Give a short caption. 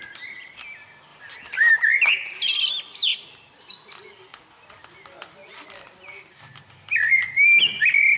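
Small birds chirping.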